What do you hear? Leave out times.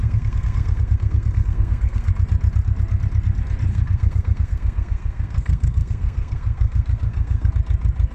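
Ursus C-330M tractor's two-cylinder diesel engine running steadily while driving, its even, loud low firing pulses heard from the driver's seat.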